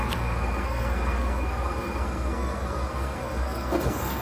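CNC press brake standing ready with a steady low hum from its hydraulic pump, plus a light tap or two as a flat metal strip is set against the backgauge finger.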